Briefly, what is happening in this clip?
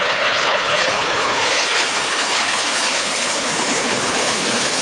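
Boeing 777-200ER airliner's Rolls-Royce Trent engines passing low overhead on landing approach.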